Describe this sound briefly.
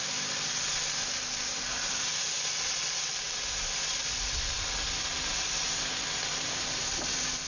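Thin slices of meat sizzling in a frying pan over a portable gas burner, a steady hiss.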